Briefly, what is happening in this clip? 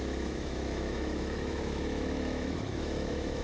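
Off-road motorcycle engine running steadily while riding, its pitch wavering a little.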